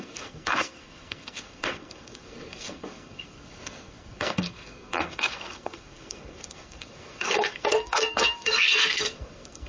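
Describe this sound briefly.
Kitchen knife clinking and scraping against a metal tray in a few separate strokes.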